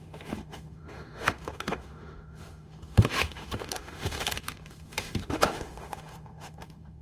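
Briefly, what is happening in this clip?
Hands handling a cardboard trading card box and foil card packs: scattered rustles, light taps and crinkling tears.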